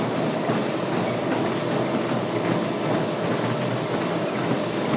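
Treadmill running with a person walking on its moving belt: a steady, even noise from the belt and motor.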